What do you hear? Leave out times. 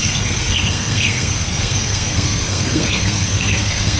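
Outdoor pond-side ambience: small birds chirping throughout.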